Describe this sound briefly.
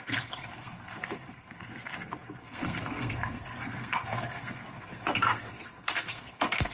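A claw hammer breaking chunks of ice in a chest freezer filled with water: repeated sharp knocks and clinks at irregular intervals, over sloshing water.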